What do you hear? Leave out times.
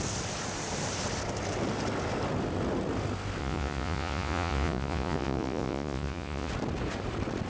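Motorcycle engine running steadily while riding, with wind buffeting the microphone.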